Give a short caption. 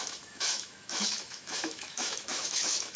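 Handheld plastic trigger spray bottle of water squeezed over and over, each pump a short click with a hiss of spray onto the wet painted canvas.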